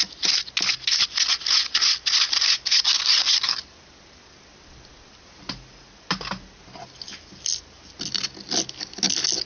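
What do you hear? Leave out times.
Hand sanding a freshly CNC-machined hardwood wheel with a small abrasive pad.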